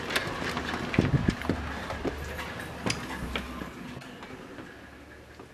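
Handheld camera jostled about, with scattered knocks and clicks over a low rumble that fades out in the last couple of seconds.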